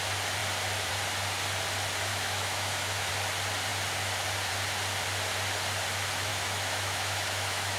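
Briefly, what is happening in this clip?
Acer Predator Helios 16 gaming laptop's cooling fans running in auto mode under a heavy GPU stress load: a steady airy hiss with a low steady hum beneath it.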